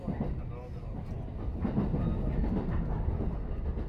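JR West 223 series 1000 electric train heard from inside the car as it runs along, a steady low rumble with the wheels clacking over the rails. The sharpest knock comes about halfway through.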